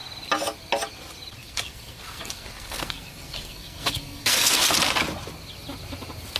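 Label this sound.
machete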